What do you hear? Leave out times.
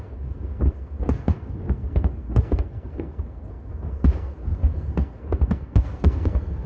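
Aerial fireworks display.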